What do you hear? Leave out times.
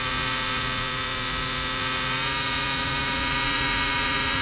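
Bixler 2 RC plane's electric brushless pusher motor and propeller in flight, a steady whine picked up by the onboard key-fob camera.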